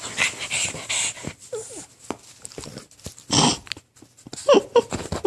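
A dog breathing noisily in short huffs and snuffles as it squirms on its back being petted, with a couple of brief whimpers, about two seconds in and near the end.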